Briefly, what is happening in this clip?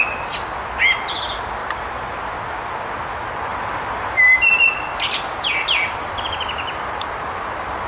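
Common blackbird (Turdus merula) singing.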